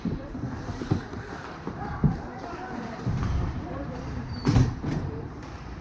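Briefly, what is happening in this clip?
Ice hockey game sounds: indistinct voices and calls of players and onlookers over the hum of the rink.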